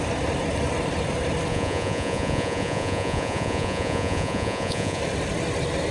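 A vehicle engine idling steadily, with one faint tick about four and a half seconds in.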